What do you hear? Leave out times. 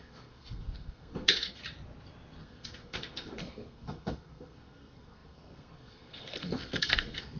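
Handling noise: scattered clicks, taps and light knocks as a die-cast model car is picked up, turned over and set down.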